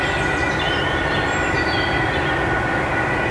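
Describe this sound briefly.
Steady street-traffic noise, a low rumble of passing cars and vans.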